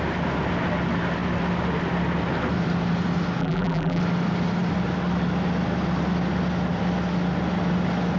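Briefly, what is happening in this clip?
Fire engine diesel engines running steadily, a constant unbroken hum with no change in pitch.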